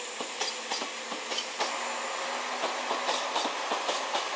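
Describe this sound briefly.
JNR 381 series electric train running past and away, its wheels clicking rapidly over the rail joints.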